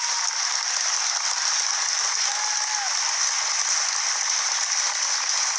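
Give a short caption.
Studio audience applauding, a steady, dense clapping that does not let up.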